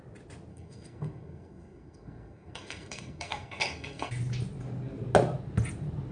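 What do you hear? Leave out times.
Kitchen clatter: clinks and knocks of steel utensils, pans and a stainless-steel mixer jar, coming in two runs of quick strikes with a quieter gap between them.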